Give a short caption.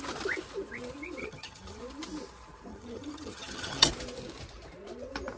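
Domestic pigeons cooing, many low rolling coos overlapping one after another.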